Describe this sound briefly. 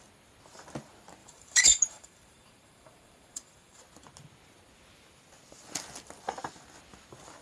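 A blue masked lovebird scrabbling inside a box folded from flyer paper, making sparse paper rustles and scratches.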